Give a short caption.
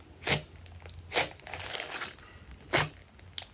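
Hands squishing, stretching and pressing glossy slime: sticky crackling and sharp pops as trapped air bursts, coming in irregular bursts with short quiet pauses.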